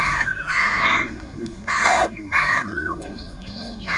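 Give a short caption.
A flock of house crows cawing repeatedly.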